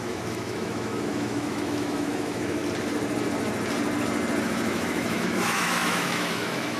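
Electric commuter train at the platform, a steady hum of several low tones. About five and a half seconds in, a loud hiss lasts over a second.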